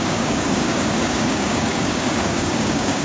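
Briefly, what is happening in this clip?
Water spilling over a concrete dam weir and crashing into a churning pool below: a steady, unbroken rush of falling water.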